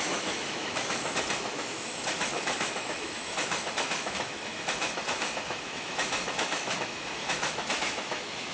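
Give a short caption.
Freight train of container flatcars running past at speed, the wheels clacking over rail joints in a steady repeating clickety-clack over a continuous rolling roar.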